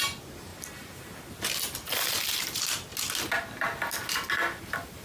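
Foil wrapper of a chocolate surprise egg crinkling as it is handled, in irregular short rustles with a few small clicks.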